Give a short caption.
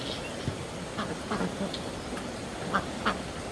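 Short animal calls, repeated irregularly many times over a steady background hiss.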